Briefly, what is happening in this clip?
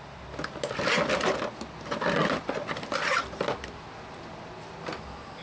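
Household items being handled.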